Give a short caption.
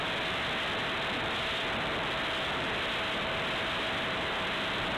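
Twin-motor electric RC plane in flight, heard from a camera on its nose: a loud, steady rush of wind and propeller noise with the thin whine of its Emax CF2812 brushless motors.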